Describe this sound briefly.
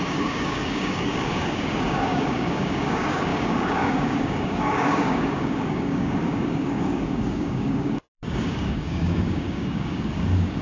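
Madrid Metro 8000-series electric train pulling away from an underground platform: a steady electric whine from the traction equipment over a building rumble of steel wheels on rail.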